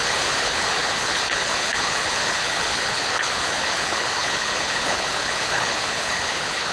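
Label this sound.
ambience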